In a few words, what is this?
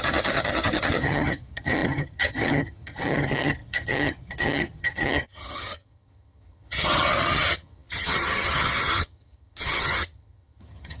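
sanding and filing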